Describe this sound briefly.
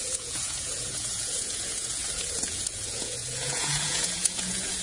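Meat sizzling on a charcoal grill grate: a steady hiss with a few sharp crackling pops.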